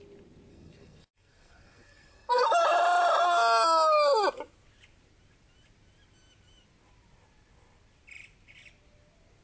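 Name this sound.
rooster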